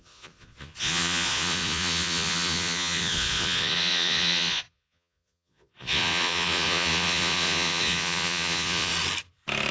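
Cordless DeWalt 20V drill driving a 1-inch spade bit into a wooden door board to bore counterbores about half an inch deep: two long runs of several seconds each, then a short third run near the end.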